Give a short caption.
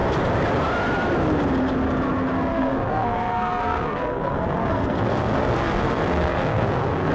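Ring of Fire loop ride in motion, heard from a rider's seat: a loud, unbroken rushing noise, with short wavering calls from voices scattered over it.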